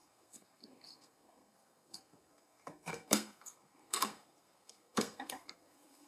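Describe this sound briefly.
Sharp metallic clicks and clacks from the LGA771 CPU sockets' load plates and retention levers being closed and latched over newly seated Xeon X5355 processors.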